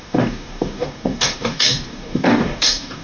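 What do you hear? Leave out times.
Sharp clicks and snaps of a ratcheting PVC pipe cutter closing on half-inch PVC pipe.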